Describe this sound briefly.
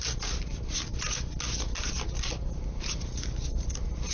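Tarot cards being shuffled by hand: a continuous run of quick clicks and slaps as the cards riffle against one another.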